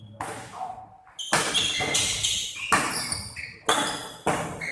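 Badminton rackets striking a shuttlecock in a fast doubles rally, sharp cracks about once a second ringing in a large hall, with short squeaks from players' shoes on the court floor.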